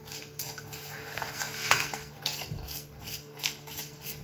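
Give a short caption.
A spoon stirring thick pap in a stainless steel saucepan, making soft, repeated scrapes and taps against the pan, with a steady low hum underneath.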